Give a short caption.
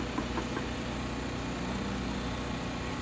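Steady machine hum.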